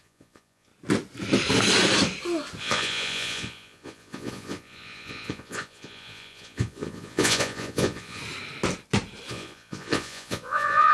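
Scissors cutting the packing tape on a cardboard box, with tape tearing, cardboard flaps rustling and scattered sharp snips. Near the end comes a short, wavering, pitched cry.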